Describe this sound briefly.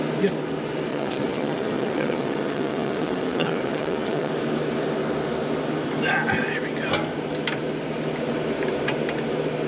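Steady drone of an electric shop fan, with a few brief metallic clicks and taps from a wrench working the rear differential's pinion-shaft lock bolt.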